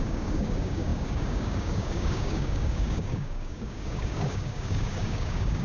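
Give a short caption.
Wind buffeting the microphone and river water rushing and splashing as a kayak runs through choppy riffles.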